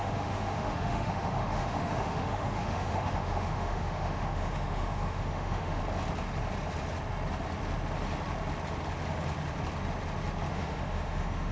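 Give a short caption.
Diamond DV20 Katana's Rotax 912 four-cylinder engine and propeller running steadily at low taxiing power, heard from inside the cockpit, with a constant low drone.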